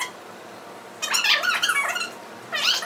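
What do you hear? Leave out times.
Aerial yoga hammocks squeaking under the students' weight as they lean and stretch in them. The squeaks come in five or so irregular bursts, over a faint steady hum.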